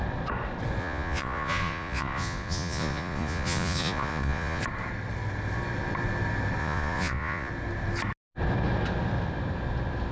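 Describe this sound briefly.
Steady low machinery hum in a work room, with scattered short knocks and scrapes of a large knife cutting and trimming daikon radish on a plastic cutting board.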